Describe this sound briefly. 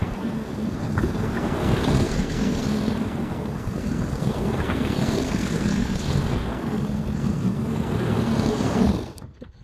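Petrol rotary lawn mower engine, a 15-year-old Rover Regal, running steadily while mowing.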